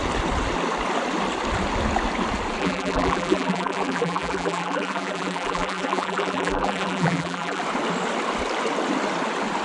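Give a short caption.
Small river running, a steady rush of moving water.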